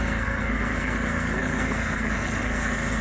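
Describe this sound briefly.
An engine idling steadily, a constant low hum that does not change.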